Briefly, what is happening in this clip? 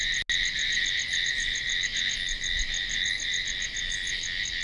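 Steady night chorus of crickets: a continuous high trill with a fast, evenly pulsing chirp above it.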